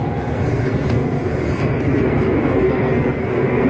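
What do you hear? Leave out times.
Steady rumble of an electric express train running along the track, heard from inside the passenger car.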